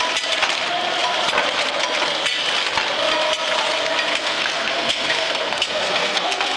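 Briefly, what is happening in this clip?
Automatic popsicle cartoning machine running: a steady, dense clatter of rapid small clicks and clinks from its mechanisms.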